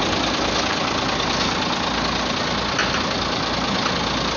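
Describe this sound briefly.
Wheel loader's diesel engine running, its pitch rising and falling slowly as it works.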